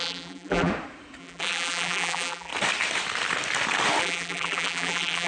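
Two sharp clicks, then a paper takeaway bag crinkling and rustling steadily as a hand rummages inside it.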